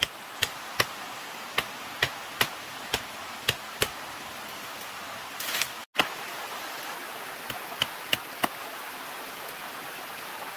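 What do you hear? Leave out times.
Machete chopping bamboo and brush.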